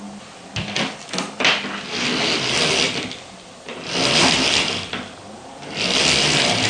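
A fabric roller blind being raised by hand: a few clicks, then three separate rushes of rattling and rubbing as the blind rolls up in stages.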